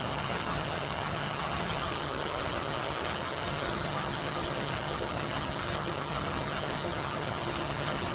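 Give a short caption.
MÁV Mk45 narrow-gauge diesel-hydraulic locomotive running under load as it hauls the train, heard from an open-sided carriage together with the steady rumble and clatter of the carriage wheels on the rails.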